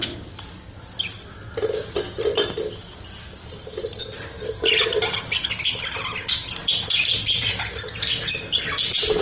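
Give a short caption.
Pet budgerigars chirping and squawking in many short, high calls.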